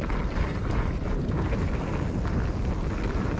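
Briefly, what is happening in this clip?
Wind rushing over the microphone of a mountain bike riding down a trail.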